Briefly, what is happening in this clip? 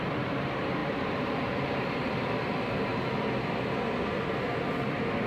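Taiwan Railways EMU500 electric multiple unit running past along the platform: a steady, loud train noise with several steady tones running through it.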